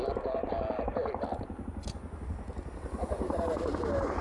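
CH-47JA Chinook tandem-rotor helicopter hovering low, its rotor blades beating in a rapid, even chop over the whine of its twin turboshaft engines. The sound dips a little past the middle and grows louder again near the end.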